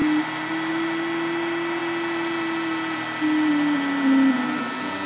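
X-Carve CNC router cutting ice with a small end mill: the spindle whines steadily while the machine's hum shifts up and down in pitch several times as the bit traces a curve. It gets louder for a moment a little past the middle.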